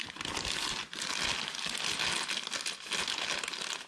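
Small plastic bag of spare carburettor main jets crinkling and rustling as it is handled, with many small irregular clicks.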